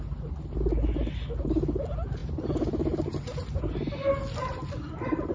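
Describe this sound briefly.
A herd of guinea pigs eating fresh grass and carrot slices: faint, irregular munching and rustling in the straw.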